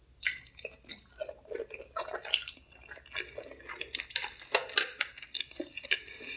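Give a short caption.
Close-miked wet chewing and lip smacking of chewy stir-fried webfoot octopus, full of sharp irregular clicks and squelches.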